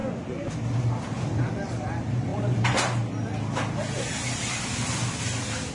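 A small goods vehicle's engine runs steadily while barricade poles are moved, giving several sharp knocks. Voices can be heard around it, and a hiss rises near the end.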